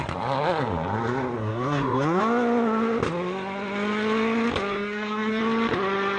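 Rally car engine revving up and down as the car slides through a corner, then accelerating hard away, its pitch climbing through the gears with a sharp crack at each of three gear changes.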